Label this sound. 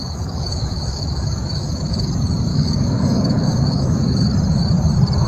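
airliner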